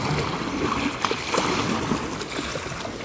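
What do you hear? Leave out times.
Seawater sloshing and lapping, with a few light splashes.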